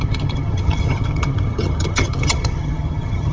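Soft plastic clicks of keys being pressed on a TYT TH-9000D hand microphone keypad, with one sharper click about two seconds in, over a steady low rumble inside a car cabin.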